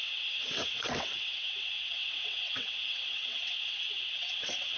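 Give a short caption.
A steady, high-pitched insect chorus, with irregular sharp knocks and clatters over it.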